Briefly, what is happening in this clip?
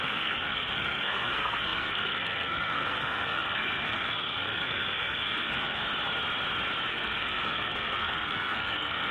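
ATV engine running steadily while the quad rides along the trail, loud and even, with no breaks or big changes in speed.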